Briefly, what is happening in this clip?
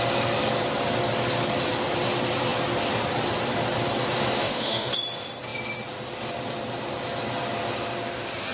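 Handheld air-powered buffer with an abrasive disc running with a steady whine, grinding and rasping against the rubber tread of a truck tire casing to roughen it for retreading.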